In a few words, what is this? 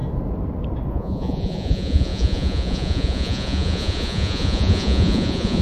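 rain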